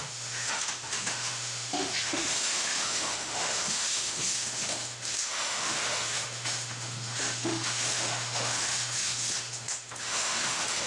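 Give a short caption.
Splashing and sloshing water and oyster tissue poured from buckets into a pearl-separating spin barrel, with a few knocks of the buckets, over a steady low hum.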